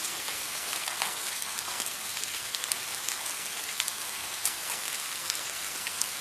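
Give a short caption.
Steady rain falling, an even hiss with scattered sharper ticks of single drops striking close by.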